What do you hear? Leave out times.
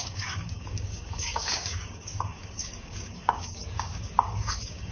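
Metal spoon stirring thick flour-and-water batter in a plastic bowl: faint, irregular clicks and scrapes as the spoon works the lumpy mix, over a steady low hum.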